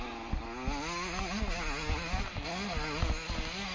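Yamaha YZ125's single-cylinder two-stroke engine, heard on board, revving up and falling back again and again as it is ridden round a motocross track. Short low thumps come through every so often.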